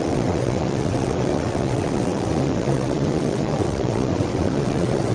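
Steady background din of a large, crowded exhibition hall, with no single sound standing out.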